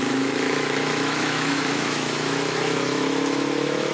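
Road vehicle's engine running steadily close by, its pitch rising slowly over the last second or so as it speeds up.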